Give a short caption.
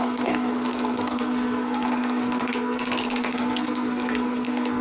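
Metal spoon briskly stirring a thick yogurt marinade in a plastic bowl: a quick, irregular run of small scrapes and clicks against the bowl, over a steady low hum.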